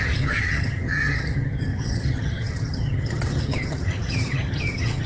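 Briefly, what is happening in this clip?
Birds chirping and calling.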